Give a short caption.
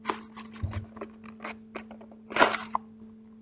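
Cardboard and plastic packaging of a trading-card structure deck being handled and pulled open: irregular crinkling, rustling and tearing with a few dull handling thumps, over a faint steady electrical hum.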